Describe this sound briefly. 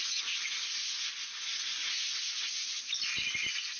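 Compressed-air blow gun hissing in long blasts, blowing dirt and debris off the top of a fuel tank around the fuel pump's lock ring.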